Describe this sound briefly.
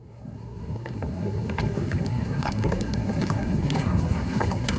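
Sound from a kayak on choppy water: a steady low rumble of wind on the microphone, with water lapping at the hull and scattered small knocks.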